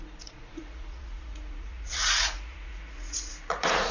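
Tailor's chalk rasping along a ruler's edge on cotton fabric, two short strokes about two and three seconds in, then a sharp knock near the end.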